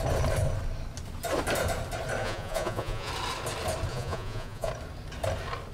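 Handling noises as a rabbit is put into a wire-mesh cage: light rattling and clicking of the wire with rustling, irregular throughout and loudest about two and a half seconds in.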